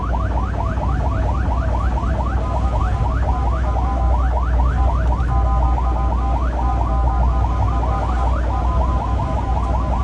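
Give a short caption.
Ambulance siren on a fast yelp, sweeping rapidly and evenly over and over, with the low rumble of the ambulance's engine and tyres underneath, heard from inside the cab.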